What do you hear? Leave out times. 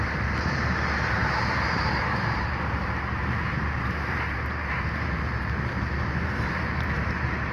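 Steady road noise inside a moving car: engine, tyres and wind heard from the cabin, with a constant low rumble and a hiss.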